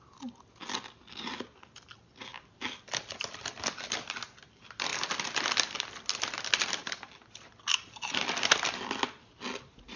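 Someone chewing crunchy fried pork rinds (khaep mu) close to the microphone, in irregular bursts of crunching, with a plastic snack bag rustling about halfway through.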